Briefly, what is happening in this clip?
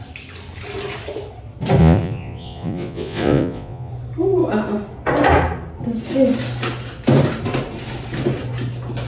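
Cleaning inside a small bar fridge by hand: short rubbing and wiping strokes with knocks against its walls.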